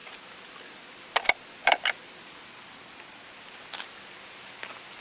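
A few sharp knocks: two quick ones a little under one and a half seconds in, three more just after, then a fainter one later.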